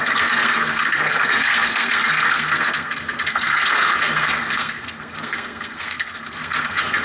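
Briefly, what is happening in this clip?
Inside the stripped cabin of a Suzuki Swift 1600 N2 rally car at speed: the engine runs under a loud wash of road and gravel noise, with constant clattering and rattling.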